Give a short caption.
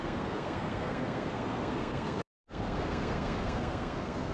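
Steady rush of a mountain river, the Madhuganga, in spate.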